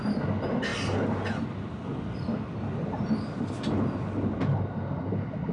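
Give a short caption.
Steady running noise heard inside a limited express electric train at speed, the wheels rumbling on the rails.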